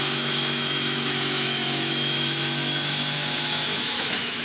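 Corded electric saw cutting through a wooden board, its motor running at a steady pitch with a high whine. The sound falls off about four seconds in.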